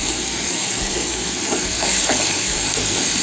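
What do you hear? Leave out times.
Chopped onion and tomato sizzling in oil in a non-stick frying pan as a wooden spatula stirs them, with a few light scrapes of the spatula against the pan.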